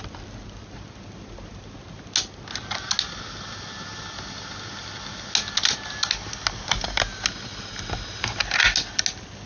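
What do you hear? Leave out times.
Sharp mechanical clicks from a Sony WM-EX900 cassette Walkman's tape mechanism being handled and operated during a battery-powered test.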